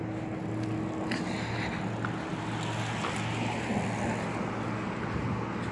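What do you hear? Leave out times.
City street ambience.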